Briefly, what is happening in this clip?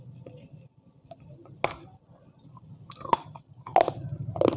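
Close-miked chewing and biting, wet and crunchy, over a steady low hum.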